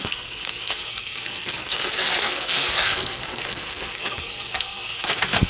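Light clicks and rattles from a roller window shade being handled in its brackets, with a rustle about two seconds in and a single sharp knock near the end.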